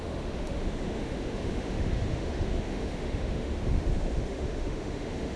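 Wind buffeting the microphone: a steady, gusty low rumble that swells briefly about three and a half seconds in.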